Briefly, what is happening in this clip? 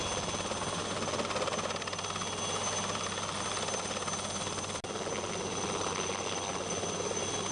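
Helicopter flying low and hovering with its rotor and engine running steadily, a thin high whine on top.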